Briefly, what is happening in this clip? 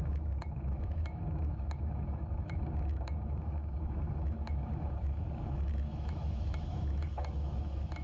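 Steady, heavy low rumble of wind and riding vibration on a bicycle-mounted camera's microphone, with frequent light clicks scattered through it.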